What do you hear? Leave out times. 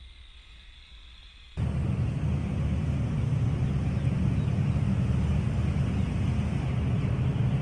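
Steady mechanical rumble inside a broiler chicken house, from its ventilation fans and gas space heaters.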